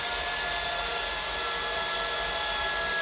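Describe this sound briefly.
HPE ProLiant DL380 Gen9 server's cooling fans spinning up during power-on self-test.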